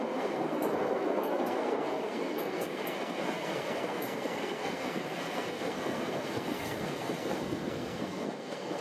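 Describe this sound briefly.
A Class 57 diesel locomotive passes at speed with two unpowered Class 365 electric units in tow, heading for scrap, making a steady rolling rumble of wheels on rail.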